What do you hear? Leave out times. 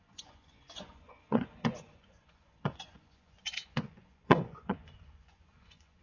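Glass bottles clinking and knocking as they are handled and set down.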